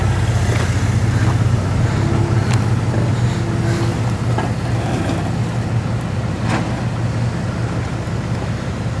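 Full-size Ford Bronco's engine running slowly and steadily as the truck crawls down a steep loose-rock switchback, with a few scattered clicks.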